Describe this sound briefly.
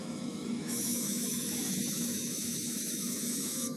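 Sub-ohm dual-coil vape with 0.17-ohm fused Clapton coils being fired and drawn on.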